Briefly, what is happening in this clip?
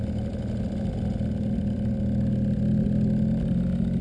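Off-road buggy engine revving as the buggy drives.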